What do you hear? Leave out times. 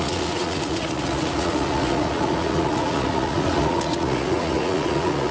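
Large pot of water with rice in it boiling hard: a steady rushing, bubbling noise.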